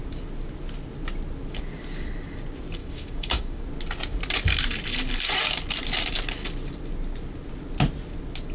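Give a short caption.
Trading cards handled with gloved hands: scattered soft clicks and slides of card on card.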